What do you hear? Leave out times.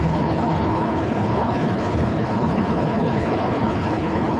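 Tobu 10030 series electric train heard from inside the car while running at steady speed. Wheels rumble on the rail under a steady motor whine.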